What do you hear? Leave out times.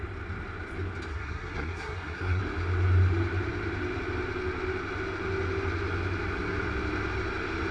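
Heavy truck's diesel engine and tyre noise heard from inside the cab at steady motorway cruising speed: a continuous low drone.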